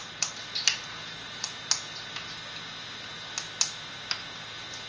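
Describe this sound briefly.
Plastic push-buttons on a handheld MegaBee writing tablet clicking as letters are keyed in: sharp single clicks and quick runs of three or four at irregular intervals.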